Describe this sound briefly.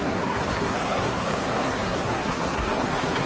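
Small mountain stream rushing steadily over a low cascade.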